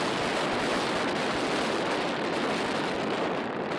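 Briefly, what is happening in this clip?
Storm wind over a choppy river with waves washing against the bank: a loud, steady rushing hiss.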